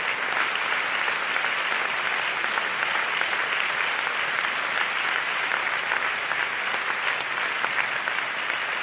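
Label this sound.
audience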